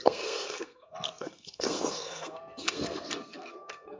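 Wet eating sounds from hand-eating fish curry and rice: fingers squishing through the curry-soaked fish and rice, with scattered short smacking clicks from chewing.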